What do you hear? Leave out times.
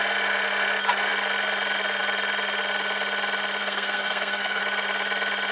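CO2 laser cutter engraving acrylic: the head's drive motors buzzing in a fast pulsing pattern over a steady hum, with the air assist blowing constantly.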